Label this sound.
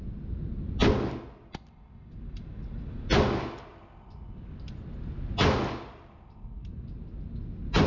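handgun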